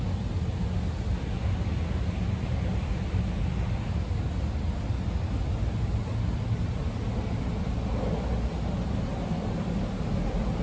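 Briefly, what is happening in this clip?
Steady running noise of a CTA 5000-series rapid-transit car heard from inside the car: a constant low rumble of wheels on rails and traction motors as the train travels between stations.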